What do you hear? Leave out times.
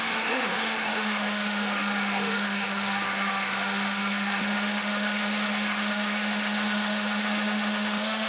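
Electric countertop blender running at full speed, grinding red chilies, shallots and garlic into a spice paste.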